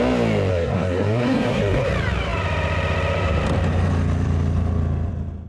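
Motorcycle engine revving: two quick blips of the throttle, then a long rising rev held at a steady high pitch, fading away near the end.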